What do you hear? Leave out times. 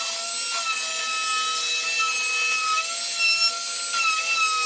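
A handheld high-speed rotary cutting tool running with a steady high whine, its pitch sagging and recovering as the cutter bites into the plastic front bumper grille.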